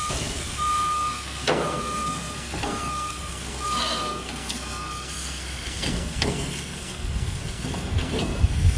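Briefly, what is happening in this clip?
Pork loin sizzling on a hot grill grate, a steady hiss, with several sharp clicks of metal tongs against the grate as the pieces are turned and moved.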